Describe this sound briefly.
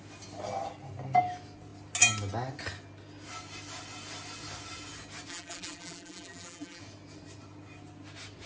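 Cloth quietly rubbing over a Lodge cast iron skillet as it is wiped dry.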